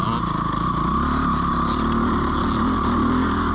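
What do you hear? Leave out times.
Dirt bike engine running and revving as the bike is ridden along a trail, with a steady high whine over it.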